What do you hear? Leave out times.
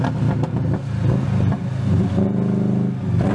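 Subaru Legacy Outback's EJ22 2.2-litre flat-four, fitted with unequal-length headers and with the axle-back exhaust removed, revving up and falling back again and again as the car slides through snow under power. Loud, its pitch rising and falling several times.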